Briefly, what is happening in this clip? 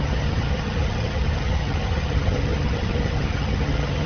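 1994 Mercedes-Benz E320's 3.2-litre straight-six engine idling steadily at about 1000 rpm, still cold after a cold start.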